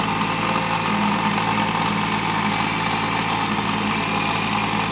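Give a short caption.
New Holland 5510 Excel tractor's diesel engine running steadily under load while driving a rotavator through the soil. The engine note stays even, over a constant churning noise.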